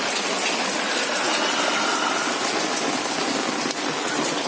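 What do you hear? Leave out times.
Heavy cyclone rain pouring steadily, with scattered sharp drops striking nearby surfaces.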